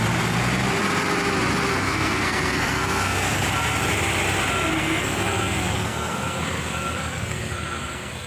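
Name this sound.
dump truck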